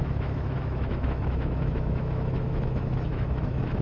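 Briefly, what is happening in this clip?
Vehicle engine running steadily at road speed, with road and wind noise.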